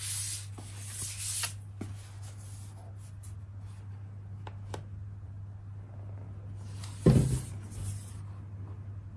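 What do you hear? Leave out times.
Hands handling an aluminium MacBook Air laptop, fingers rubbing and sliding over its metal lid and base as it is turned over, over a steady low hum.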